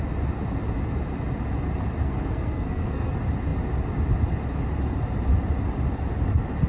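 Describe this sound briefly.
Steady low rumble inside the cabin of a running 2017 Jaguar XE.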